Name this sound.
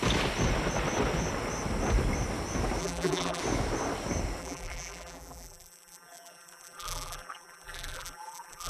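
rumble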